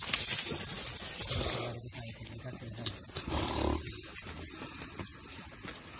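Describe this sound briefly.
Komodo dragons tearing at a deer carcass: scraping and rustling in dry leaf litter.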